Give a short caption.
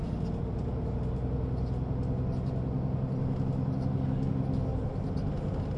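Mercedes-Benz Citaro G (O 530 G) articulated bus with its ZF automatic gearbox running: the diesel engine hum rises in pitch, drops away, holds steady.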